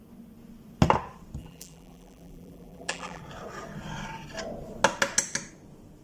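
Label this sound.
cooking pot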